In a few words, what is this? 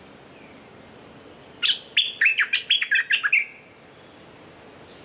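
bulbul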